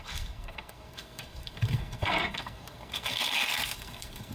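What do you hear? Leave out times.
Objects being handled and set down.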